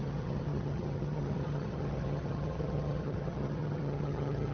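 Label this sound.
airboat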